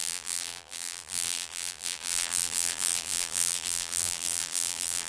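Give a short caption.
A 220-grit sanding sponge is rubbed by hand over dried drywall joint compound in an inside corner.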